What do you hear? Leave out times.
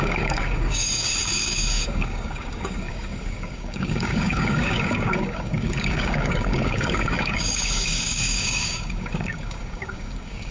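Scuba diver breathing on a regulator underwater: rumbling exhaled bubbles.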